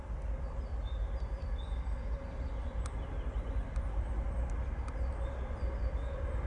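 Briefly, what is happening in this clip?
ChME3 diesel shunting locomotive's six-cylinder engine running under load as it approaches with a freight train: a steady low rumble with a held drone, slowly growing louder.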